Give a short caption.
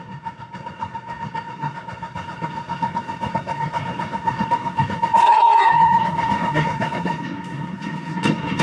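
Lancashire & Yorkshire Railway 'Pug' 0-4-0 saddle-tank steam locomotive hauling a short goods train past.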